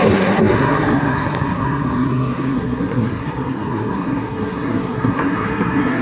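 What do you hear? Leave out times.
Road traffic passing close by.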